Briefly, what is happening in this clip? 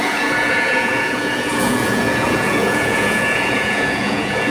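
Walk-behind floor scrubber running, its vacuum motor giving a steady whine as the rear squeegee and hose suck water up off the floor.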